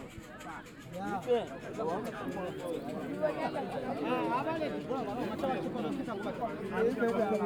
Football pitch, Sinazongwe, Zambia - At the Saturday match....
a match at the local football pitch is a great attraction in the rural community.... especially on Saturday afternoons, this is where you go...
Southern Province, Zambia